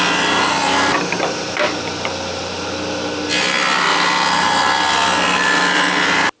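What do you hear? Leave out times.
Table saw with a thin-kerf blade running and cutting a shallow rabbet, a little over an eighth of an inch deep, along an oak board.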